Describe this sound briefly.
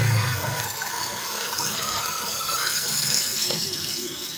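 Water poured from a glass into a pot of chickpea masala, a steady splashing pour into the hot liquid.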